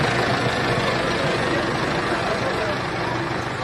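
Diesel engine of an HMT 5911 tractor running as the tractor drives through mud, its sound easing slightly as it pulls away.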